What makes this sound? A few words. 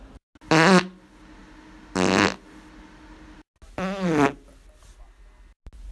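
fart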